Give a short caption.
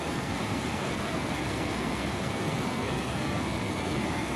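Steady rushing of a mountain creek flowing over rocks, an even hiss with no break.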